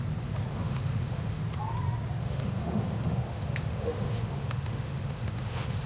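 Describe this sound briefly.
Outdoor ambience.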